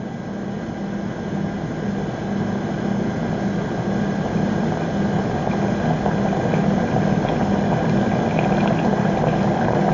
Soundscapes > Indoors
Boiling water on an induction stove
Boiling pot of water on an induction stove, balcony door open. Recorded on a Thronmax MDrill One USB microphone.
hum, bubbling, water, boiling